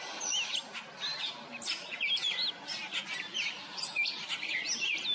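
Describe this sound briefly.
Gray catbird singing: a long, continuous run of short, varied chirpy and squeaky notes with brief gaps between phrases.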